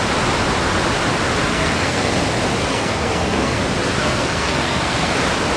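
Aira Force waterfall: a steady, even rush of falling water.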